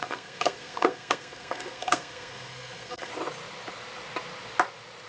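Cosmetic product containers (tubes and bottles) being handled and set down into a drawer: a string of irregular light clicks and taps, a few of them sharper.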